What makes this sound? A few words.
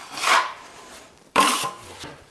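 drywall knife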